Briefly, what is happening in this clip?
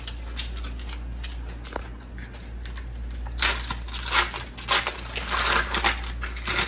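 Foil wrappers of Philadelphia cream cheese bricks crinkling as they are peeled off the softened cheese.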